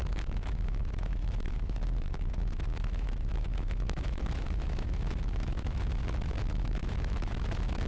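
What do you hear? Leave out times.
Helicopter in flight with its doors off: a loud, steady roar of rotor and engine noise mixed with wind rushing over the microphone.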